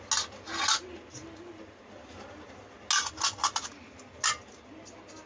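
Thin aluminium miniature toy dishes clinking and tapping against each other as they are handled and set down. There are two clinks within the first second, a quick run of four about three seconds in, and one more a second later.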